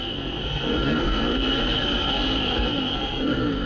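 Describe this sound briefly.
Motocross bike engine heard from onboard, revving up and dropping back several times as the rider accelerates out of bends and backs off. A steady low rumble runs underneath.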